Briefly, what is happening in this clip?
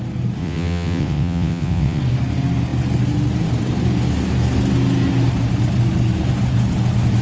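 Monster truck engine running with a steady deep drone that grows steadily louder.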